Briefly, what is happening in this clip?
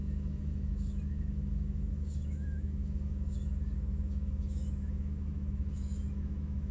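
A steady low machine hum throughout.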